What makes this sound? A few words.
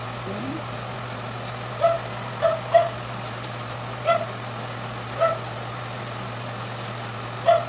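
dog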